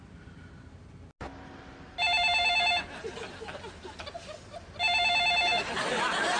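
A telephone ringing: two short warbling rings, each under a second, about three seconds apart. A louder rustling noise comes in near the end.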